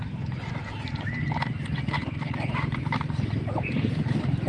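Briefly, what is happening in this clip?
Two puppies eating from plastic bowls: rapid chewing and lapping, with small clicks of teeth and food against the plastic.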